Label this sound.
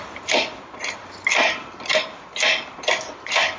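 clicking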